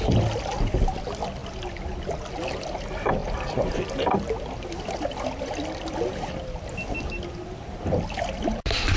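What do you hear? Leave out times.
Open-air background on a small anchored fishing boat.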